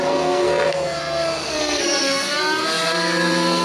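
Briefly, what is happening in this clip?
O.S. MAX-55HZ two-stroke glow engine of a JR Vibe 50 RC helicopter running hard in 3D flight. Its pitch swoops up and down again and again as the load changes through the manoeuvres.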